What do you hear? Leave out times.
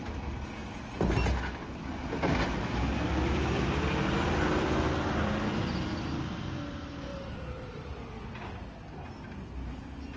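Mack LR garbage truck's engine running, with the Labrie Automizer's automated side arm working a trash can: a series of clunks and bangs.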